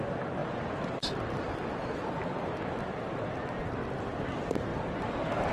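Steady ballpark crowd murmur, with one sharp pop about four and a half seconds in as a pitch smacks into the catcher's mitt on a swinging strike three.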